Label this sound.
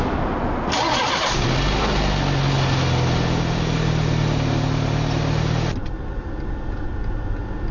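car engine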